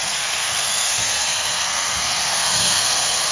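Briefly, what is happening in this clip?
Steam locomotive venting steam: a loud, steady hiss that slowly grows louder and stops abruptly.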